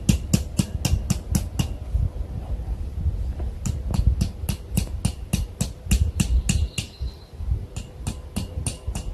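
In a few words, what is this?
tent stake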